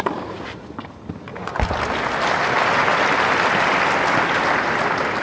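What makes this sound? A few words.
tennis rally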